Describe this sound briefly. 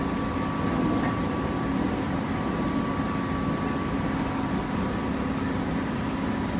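Fully automatic horizontal hydraulic baler running, a steady machine noise with a constant hum and a whine that comes and goes from its hydraulic power unit.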